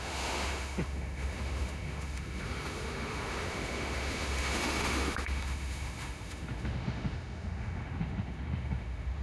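Small waves washing onto a sandy beach, with wind rumbling on the microphone. The wash swells twice, and two short, high rising squeaks come in quick succession about halfway through.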